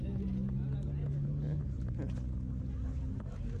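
Motorcycle engine running steadily, a low even hum whose pitch shifts slightly about two seconds in.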